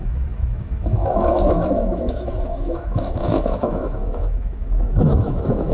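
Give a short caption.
Water heard through an underwater camera.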